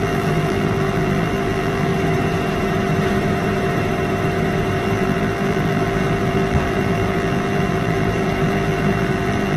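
Steady electrical hum of equipment in an X-ray procedure room, holding a few constant tones with no change.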